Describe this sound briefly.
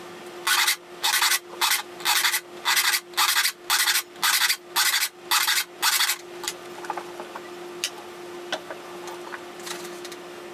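A hand saw file sharpening the teeth of a 14-tooth-per-inch Henry Disston & Sons No. 7 back saw held in a wooden saw vise.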